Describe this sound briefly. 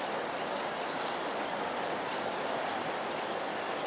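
Steady high-pitched drone of forest insects holding two constant tones.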